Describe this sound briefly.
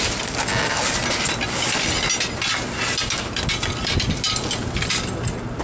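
Rummaging through trash in a metal dumpster: cardboard and plastic bags rustling and shifting, with scattered clinks and knocks of scrap metal.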